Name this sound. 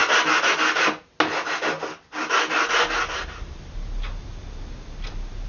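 rotary tool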